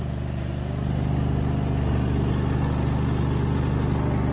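Cub Cadet 1641's 16 hp Briggs & Stratton Vanguard V-twin engine running steadily, growing a little louder about a second in. The engine is worn out, with what the owner calls serious blow-by.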